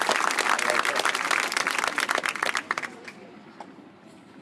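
Audience applauding in the stands, the clapping dying away about three seconds in to a quiet crowd background.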